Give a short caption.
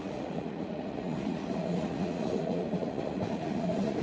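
R46 subway train pulling out of the station. Its traction motors whine upward in pitch as it accelerates, and the wheels clatter over the rail joints as the cars pass. The sound builds to a peak.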